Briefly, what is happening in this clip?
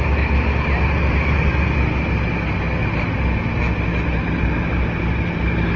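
A semi tractor's diesel engine running at a steady idle while the bobtail truck rolls slowly past. A steady high-pitched whine runs along with it.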